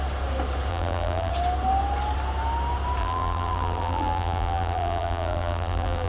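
Emergency siren wailing in one slow rise and fall: it climbs for about three seconds, falls for about three, and starts climbing again near the end, over a steady low rumble.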